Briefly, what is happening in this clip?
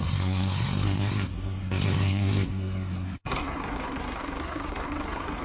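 Motor noise of a homemade mini tractor running steadily with a low hum.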